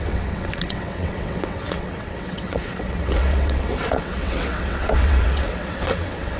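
Fingers scooping and squishing a thick, wet grey paste against a plate, with sharp wet clicks roughly once a second.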